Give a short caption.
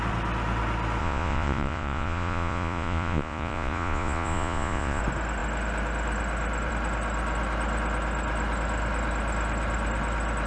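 1987 Ford F700 dump truck's 6.6L six-cylinder diesel idling steadily.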